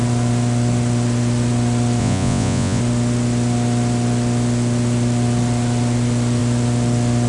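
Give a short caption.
Steady electrical mains hum with several overtones over a faint hiss, from the playback of a VHS home-video tape that carries no recorded sound.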